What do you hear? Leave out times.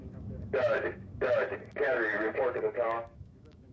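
Recorded military hand grenade training drill sampled into a rock track: a low rumble.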